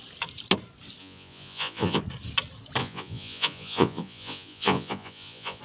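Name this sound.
fishing net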